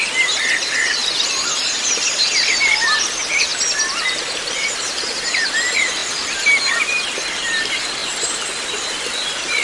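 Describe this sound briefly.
Birds chirping and calling in short, scattered calls over a steady high hiss of outdoor ambience.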